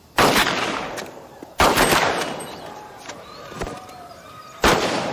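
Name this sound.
handgun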